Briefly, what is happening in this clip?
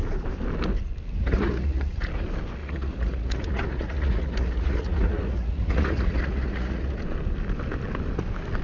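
Mountain bike descending a dirt trail, heard from a camera on the bike.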